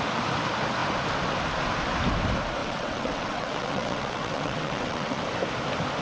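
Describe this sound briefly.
River water rushing steadily over rocks, an even, continuous flow.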